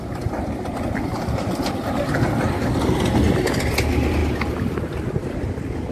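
Wind buffeting the microphone: a low, steady rumble that swells toward the middle.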